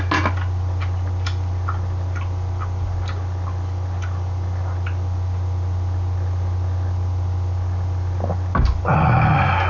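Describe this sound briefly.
Light clicks and taps of metal chopsticks and a plastic bottle at the table during a meal, over a steady low hum.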